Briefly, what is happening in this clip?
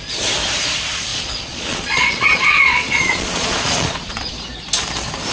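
Soaked paddy rice seed being scooped with a bowl and poured into a woven plastic sack: repeated rustling, scraping strokes of wet grain.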